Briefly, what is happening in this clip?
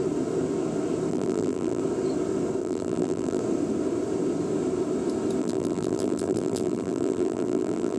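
Hand hammer striking red-hot steel on an anvil.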